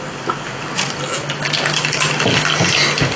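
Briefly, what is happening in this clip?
A child drinking from a plastic cup in gulps.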